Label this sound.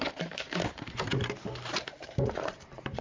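plastic packaging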